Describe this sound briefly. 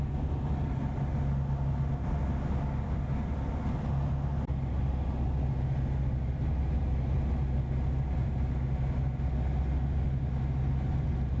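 A light aircraft's piston engine and propeller running steadily at cruise, heard loud inside the cockpit in flight.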